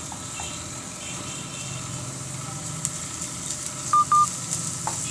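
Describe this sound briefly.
Chopped onions sizzling steadily in hot ghee in a kadhai, being fried until translucent, while a wooden spatula stirs and scrapes them around the pan.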